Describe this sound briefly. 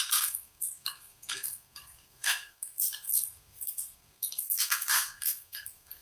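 Plastic LEGO bricks being handled and pressed together: irregular small clicks and snaps, with a few sharper ones.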